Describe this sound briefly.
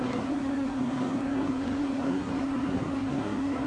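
Steady machine drone around a parked jet airliner at the stand, with one constant low hum over a broad hiss.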